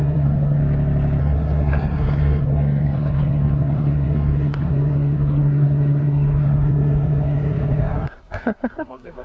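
Forklift engine running steadily at idle, then switched off abruptly near the end, once the lifted boat hull is resting on its pivot.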